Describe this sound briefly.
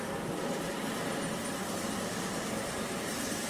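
Electric wet floor grinding machine running, its rotating stone-grinding head working a water-flooded stone floor.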